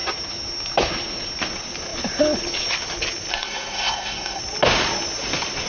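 Three sharp knocks: one at the start, one about half a second in, and the loudest about four and a half seconds in. A faint steady high-pitched tone runs underneath.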